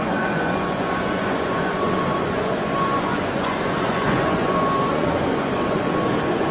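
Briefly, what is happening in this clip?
Steady din of radio-controlled model trucks and machinery working, with crowd chatter and a thin steady whine.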